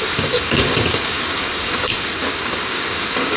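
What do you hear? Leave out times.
The magazine of a Gamo Swarm Magnum 10X Gen3i break-barrel air rifle being fitted into its inertia-fed magazine housing: light handling rattles.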